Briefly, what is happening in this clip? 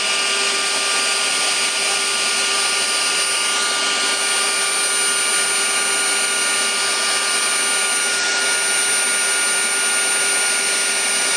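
Router spindle running at high speed with its bit cutting into a log: a steady whine of several held tones over the continuous hiss of the cut.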